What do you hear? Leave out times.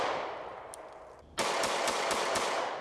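Cartridges clicking into a pistol magazine through a Lula loader.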